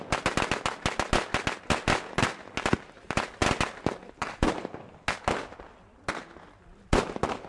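Firecrackers going off on the ground in a rapid, irregular string of sharp bangs, several a second, thinning out about four and a half seconds in; after a short pause a few more loud bangs near the end.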